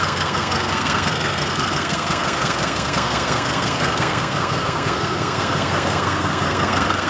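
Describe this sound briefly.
Diesel-electric locomotive running with its train of passenger carriages, a heavy low rumble as it comes past.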